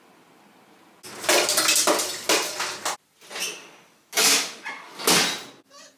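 Metal clatter and bangs of a kitchen oven's door and wire racks as a vinyl record is thrown in: a rattling clatter lasting about two seconds, then two loud bangs about a second apart.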